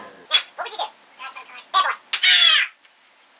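People laughing in short high-pitched bursts, with a longer falling squeal about two and a half seconds in.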